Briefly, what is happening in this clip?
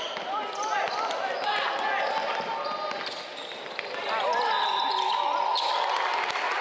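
Basketball game on an indoor hardwood court: the ball bouncing and striking the floor again and again, under players' shouts and spectators' chatter in an echoing sports hall.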